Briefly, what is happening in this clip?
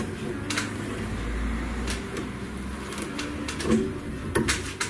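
Irregular knocks and clicks from hands working on an antique armchair's seat springs and wooden frame during spring tying, about seven sharp taps spread unevenly.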